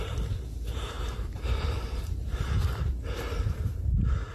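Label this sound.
breathing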